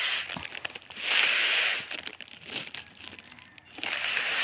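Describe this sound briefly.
A foil balloon being blown up by mouth.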